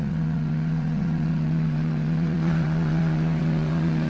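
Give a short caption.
Can-Am Maverick X3 side-by-side running steadily as it drives up the trail.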